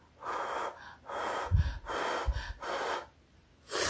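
Four short breaths blown on a lifted load of hot ramen noodles, then a longer slurp of the noodles near the end. A dull thump comes between the breaths, the loudest moment.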